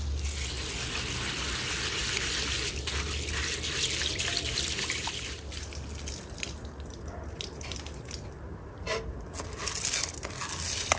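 Water poured from a metal jug onto dried pulses in a bowl, a steady trickle for about six seconds. Later, a patter of pulses tipped from the bowl into a pot of hot water, with small splashes and ticks of the bowl against the pot rim.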